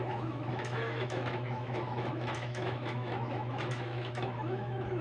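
Silhouette Cameo cutting plotter cutting a vinyl sticker: its motors whine in pitches that rise and fall as the blade carriage and rollers move, over a steady low hum.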